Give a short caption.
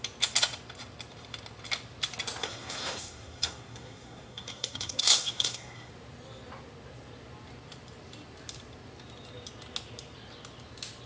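Irregular light clicks and taps of hand tools and metal parts being handled while an aluminium radiator guard bracket is fitted to a dirt bike and its bolt is started, with a few sharper clicks now and then.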